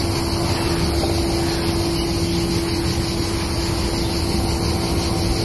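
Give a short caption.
Steady background hiss with a faint constant hum underneath, no distinct events.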